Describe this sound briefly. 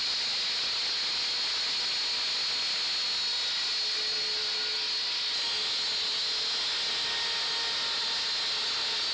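Router motor running at high speed while its bit cuts a groove in wood: a loud, steady, high-pitched whine over a hiss. The whine's pitch shifts slightly a few times as the load on the bit changes.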